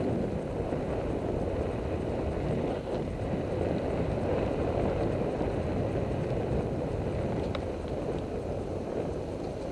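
Bicycle rolling over a dirt-and-gravel road: tyre crunch and the rattle of the bike and helmet camera over the bumps, mixed with wind rumble on the camera's microphone. One faint click about seven and a half seconds in.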